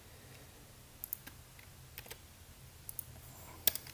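A few scattered keystrokes on a computer keyboard, in small clusters about a second apart, the last one the loudest, over a faint steady low hum.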